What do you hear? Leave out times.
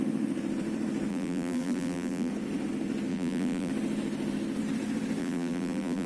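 A tour boat's Mitsubishi engine running at a steady cruise, a constant, even drone.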